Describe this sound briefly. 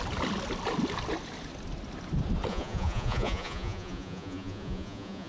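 Hooked trout splashing and thrashing at the water's surface while a landing net is pushed through the water and lifts it out, in irregular bursts. Wind rumbles on the microphone throughout.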